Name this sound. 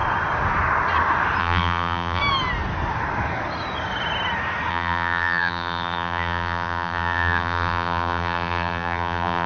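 bird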